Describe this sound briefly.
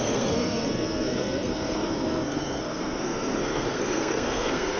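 Radio-controlled AJ Slick aerobatic model plane flying by.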